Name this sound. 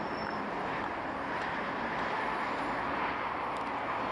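jet engine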